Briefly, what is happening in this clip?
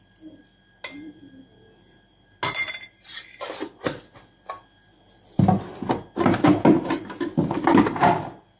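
Coffee-making at the kitchen counter: scattered clinks and knocks of a ceramic mug, tin and cutlery on the countertop.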